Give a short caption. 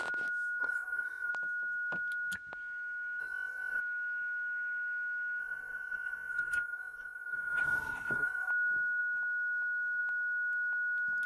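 Steady single-pitched whistle from a Yaesu FT-897 transceiver in LSB mode: the carrier of a 7 MHz crystal oscillator heard as a beat note.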